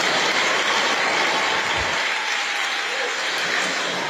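A crowd applauding: steady clapping that eases off slightly toward the end.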